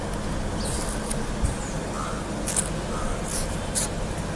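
Low steady background hum with a few faint, brief sounds scattered through it, two of them short and about a second apart.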